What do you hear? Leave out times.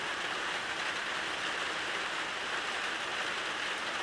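Steady rain falling: an even, continuous hiss with no breaks.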